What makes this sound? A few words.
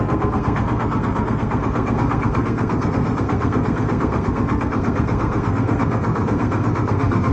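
tractor engine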